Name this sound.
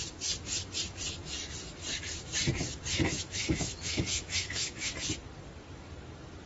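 paintbrush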